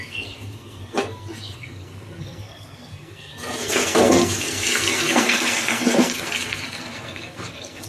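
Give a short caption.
Hot water and blanched cauliflower stalks and leaves poured from a steel pan into a steel colander in a sink.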